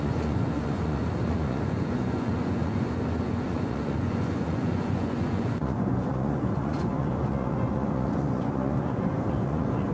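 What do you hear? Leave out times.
Steady rushing noise inside the cabin of an Airbus A320-200 airliner, from its engines and the airflow.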